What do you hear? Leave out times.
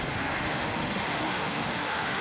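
Level-crossing bells ringing continuously over the noise of a passing train.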